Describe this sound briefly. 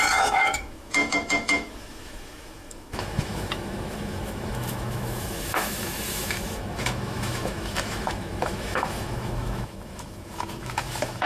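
A wooden chopstick stirs and scrapes around a nonstick frying pan of used cooking oil, dissolving an oil-solidifying powder.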